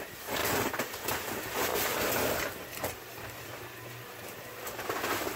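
CEC Georgian 303D ceiling fan running, heard faintly under irregular rustles and a few soft taps.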